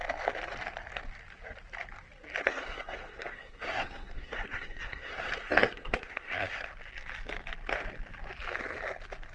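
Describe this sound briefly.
Bubble wrap and plastic bags crinkling and rustling as they are handled and pulled open.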